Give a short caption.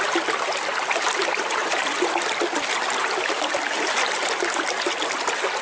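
Running water flowing and trickling steadily, a continuous splashing rush dotted with many small, quick splashes.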